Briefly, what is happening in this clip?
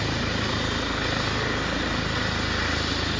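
Airbus (Eurocopter) EC135 T2+ helicopter running on the ground with its main rotor turning: the twin Pratt & Whitney PW206B2 turboshafts give a steady high whine over the rotor noise.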